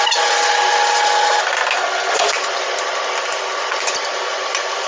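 Handling noises of a small plastic food container being set down on a counter and closed: a few scattered clicks and knocks, the loudest about two and a half seconds in, over a faint steady hum.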